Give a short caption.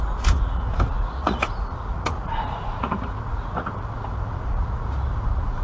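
A few sharp clicks and knocks from a gloved hand handling a plastic fluid container and its cap, with light rustling, over a steady low rumble.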